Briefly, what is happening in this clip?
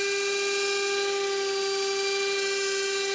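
Handheld electric disc sander running against a boat's hull, a steady whine that wavers slightly as it is pressed and moved.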